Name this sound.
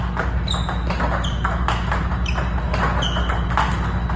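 table tennis ball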